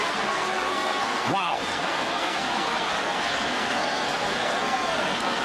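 Stadium crowd noise after a touchdown: a steady wash of many voices cheering, with one voice calling out briefly just before one and a half seconds in.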